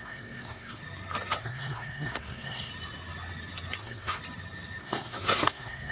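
Steady high, thin drone of insects in the forest, with a few light clicks scattered through it, the strongest about five and a half seconds in.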